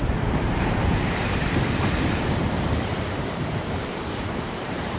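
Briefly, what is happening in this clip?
Stormy sea surf with wind.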